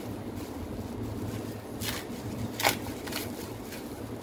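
Handling noise from work on a screwdriver: several short clicks and knocks, the loudest about three seconds in, over a steady low hum.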